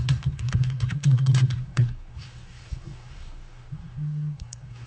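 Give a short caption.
Computer mouse clicks and keyboard clatter at a desk.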